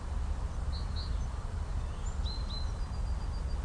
Kwartelpad, Den Haag, Nederland - Great Spotted Woodpecker
The sound of a Great Spotted Woodpecker.